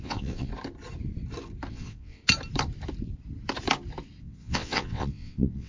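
Metal clinks and knocks from a pipe wrench and a separator's dump valve being worked loose and handled, with one sharper clank about two seconds in, over a steady low rumble.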